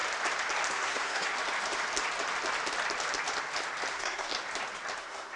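Audience applause, many hands clapping steadily, then fading out near the end.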